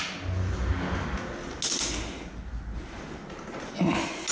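A few sharp metallic clinks from hand tools and metal parts at a motorcycle's front axle while the wheel is being refitted. The loudest comes right at the start, another about two seconds in, and two close together near the end.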